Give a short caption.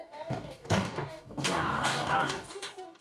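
A woman's voice talking in a small room, with a couple of short knocks as she moves about.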